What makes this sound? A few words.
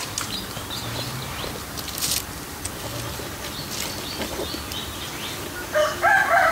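rooster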